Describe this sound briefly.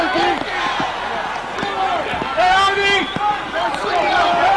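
Stadium crowd voices and chatter at a college football game, many people talking at once.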